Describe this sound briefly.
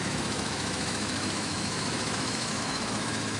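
Komatsu PC200 excavator's diesel engine running steadily as it digs.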